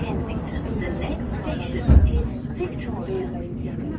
Soundscapes > Urban
London Tube Sounds
Recorded this on the tube back home, you'll hear the iconic London's underground chaos.
Announcement, Record, Station, Tube, Urban